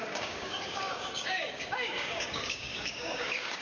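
Echoing sports-hall ambience during badminton play on several courts: shoe squeaks on the wooden floor, racket hits and background voices.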